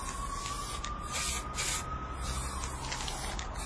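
Aerosol spray-paint can hissing in a series of short bursts, one after another, with a faint held tone beneath.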